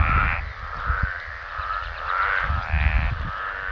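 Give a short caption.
A breeding chorus of many frogs calling from a pond.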